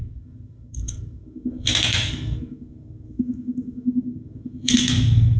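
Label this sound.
torque wrench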